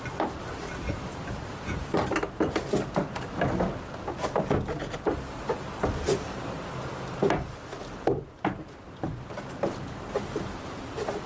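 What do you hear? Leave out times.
Goat hooves knocking and scraping on wooden boards as a goat clambers onto a plank shelf and shifts about on it.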